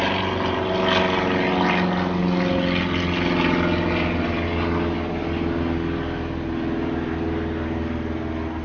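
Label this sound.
engine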